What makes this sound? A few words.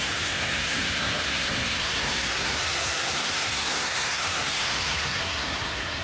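water cascade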